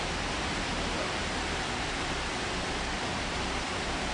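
Rushing water of a gorge waterfall, a steady loud roar of noise with a low rumble underneath.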